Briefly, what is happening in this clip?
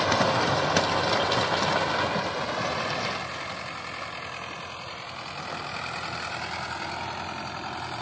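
Sonalika DI 750 III diesel tractor engine running steadily under load while pulling a rotavator through dry soil.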